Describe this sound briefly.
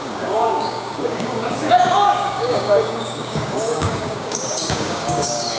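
Basketball game sounds in a large gym: the ball bouncing on the court floor, sneakers squeaking in short high chirps, and players' indistinct calls.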